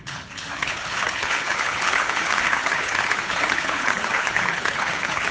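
Audience applause that starts a moment in, swells over the first second and then holds steady and loud.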